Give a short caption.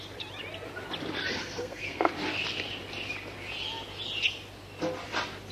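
A baby macaque eating mango, with scattered sharp wet clicks and smacks from its mouth working the fruit.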